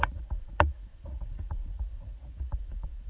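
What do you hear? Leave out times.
Fishing kayak getting under way.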